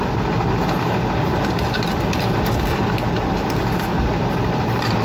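Scattered small clicks and taps of hands handling a plastic folding drone, over a steady background hum.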